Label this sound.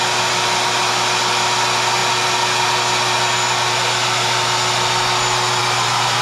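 router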